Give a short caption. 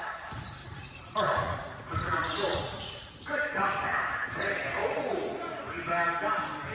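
Basketball game in a gym: the ball bouncing on the hardwood court while players call out to each other, their voices echoing through the large hall.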